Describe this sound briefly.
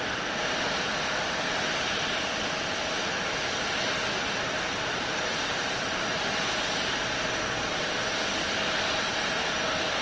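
Jet engines of a Boeing 777-300ER, its GE90-115B turbofans, running as the airliner lands and rolls out.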